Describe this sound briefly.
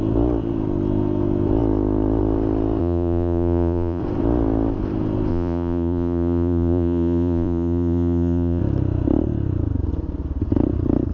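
Motorcycle engine running under way, its note rising and falling with the throttle.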